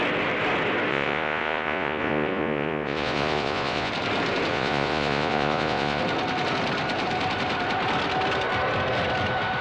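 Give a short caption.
World War II battle sound: aircraft engines running under continuous rapid anti-aircraft gunfire.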